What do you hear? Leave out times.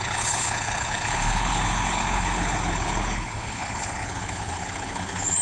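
A fire truck's diesel engine runs steadily as the rig manoeuvres.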